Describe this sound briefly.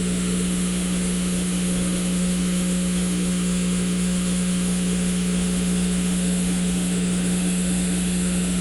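Steady low electrical hum with a faint even hiss and nothing else: an idle audio line.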